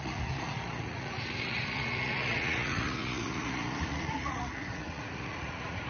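A motor vehicle engine running steadily, with people talking in the background.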